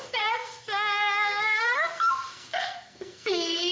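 A woman's voice chanting a cheer in a series of high, drawn-out calls, the longest held for about a second, with short gaps between.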